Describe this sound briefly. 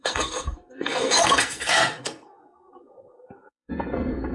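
Clattering of a pot and dishes as a thin crisp sheet of amala is lifted from a non-stick pot.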